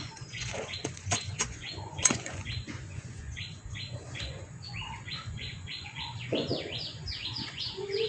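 Birds chirping: a long series of short, high notes that quickens into a fast run near the end. A few sharp clicks come about one to two seconds in.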